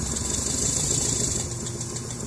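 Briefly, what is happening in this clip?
Holzapfel CH110 twin-cylinder model marine steam engine running on compressed air from an airbrush compressor.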